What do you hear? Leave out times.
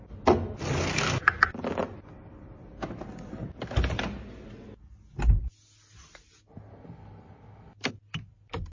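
Handling sounds inside a Mercedes-Maybach S580.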